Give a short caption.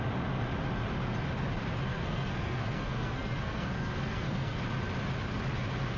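Ship's engine-room machinery running: a steady, loud, low drone with a faint steady high whine above it.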